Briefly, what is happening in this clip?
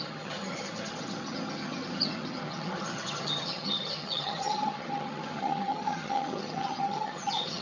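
Birds calling.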